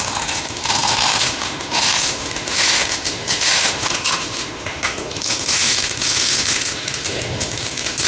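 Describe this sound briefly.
Plastic and foil sweet wrappers crinkling and rustling in bursts as they are unwrapped by hand, with small tearing sounds.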